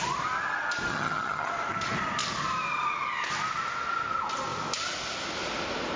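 Kendo fencers' kiai: a long held shout that rises and then sags in pitch for about five seconds. Over it come about ten sharp cracks of bamboo shinai striking and feet stamping on the wooden floor.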